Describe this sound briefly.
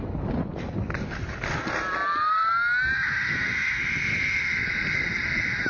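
A child screaming after crashing his bike.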